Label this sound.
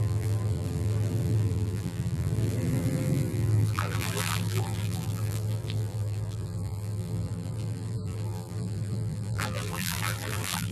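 water splashing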